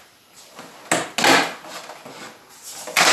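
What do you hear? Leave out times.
An advent calendar box being taken from a shelf and handled to open a compartment: a string of knocks, scrapes and rustles.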